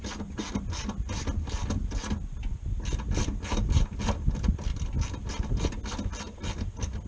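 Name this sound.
ratchet wrench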